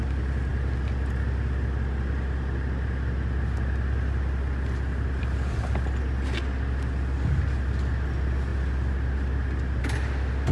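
Steady low mechanical drone with a constant higher whine over it, and a few faint knocks.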